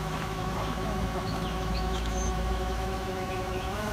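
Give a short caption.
Small camera drone flying overhead, its propellers making a steady buzzing hum.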